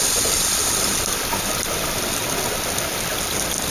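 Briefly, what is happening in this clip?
Underwater noise picked up by a camera in its waterproof housing: a steady, muffled water hiss with a few faint clicks scattered through it.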